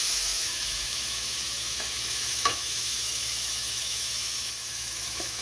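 Garlic paste sizzling in hot oil with fried onions in an aluminium pressure cooker as a plastic spatula stirs it, with a steady hiss. The spatula knocks against the pot about two and a half seconds in and a few more times near the end.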